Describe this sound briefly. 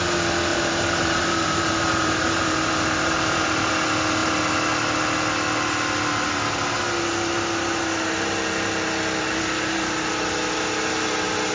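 1960 Mercury Merc 700 two-stroke outboard motor running steadily under way, with the rush of the boat's wake.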